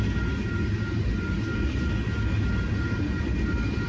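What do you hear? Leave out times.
Tank cars of a freight train rolling through a grade crossing: a steady, heavy rumble of steel wheels on rail with some clatter. A crossing bell rings steadily with quick repeated strokes.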